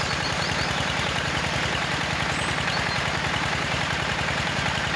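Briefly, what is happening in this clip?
Miniature single-cylinder gasoline engine running steadily, driving a small water pump by a belt, with water pouring from the pump's outlet hose into a pond.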